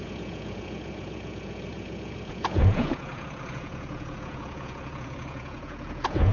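A steady engine-like idling hum, with two short knocks and a low thud, one about two and a half seconds in and one about six seconds in.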